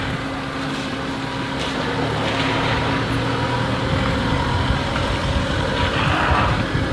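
Vehicle engine idling with a steady low hum, under wind on the microphone.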